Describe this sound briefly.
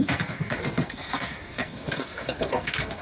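A capped plastic bottle of low-viscosity two-part epoxy resin shaken hard by hand to mix the clear part into the dark part.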